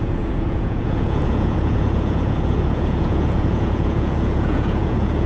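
A vehicle engine running steadily with a low, even rumble, getting slightly louder about half a second in.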